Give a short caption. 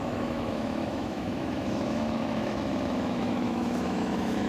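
The 30cc two-stroke gas engine of an MX2 aerobatic RC plane running in flight, its pitch rising and falling several times as the throttle changes.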